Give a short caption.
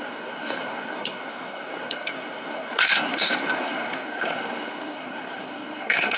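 A tiny knife tapping and scraping on a miniature wooden cutting board as chopped green onion is gathered onto a small plate. The sound is scattered sharp clicks and taps.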